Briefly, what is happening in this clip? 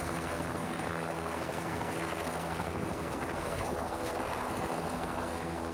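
Bell 505 Jet Ranger X helicopter.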